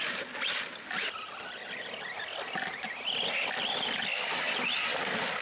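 Arrma Senton 3s BLX RC truck's brushless motor whining, its pitch rising and falling with the throttle. A few sharp knocks and splashes come as the truck crosses the wet tarp and bumps over the rough ground.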